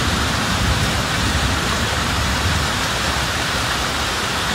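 The tail of a low thunder rumble dying away over the first two or three seconds, under a steady hiss of rain.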